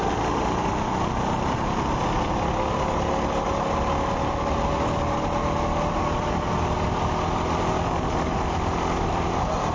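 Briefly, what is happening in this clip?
Rental go-kart's Honda engine running at speed, its pitch rising as the driver accelerates down the straights and falling as he lifts off into the corners, over a steady rushing noise.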